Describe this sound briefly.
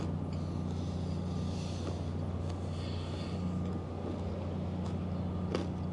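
A person chewing and biting into crispy pata, deep-fried pork leg, with mouth noises and a few sharp clicks scattered through. A steady low hum runs underneath.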